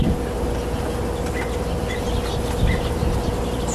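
Outdoor ambience: short faint chirps every second or so over a steady hum, with a low thump just after the start and a softer one near three seconds in.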